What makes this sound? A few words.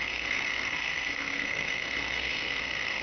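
noise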